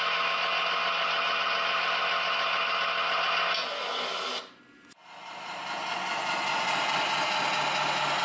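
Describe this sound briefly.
RC hydraulic model excavator (a Liebherr 956 replica) running steadily with a mechanical whine from its hydraulic pump and track drives as it crawls along.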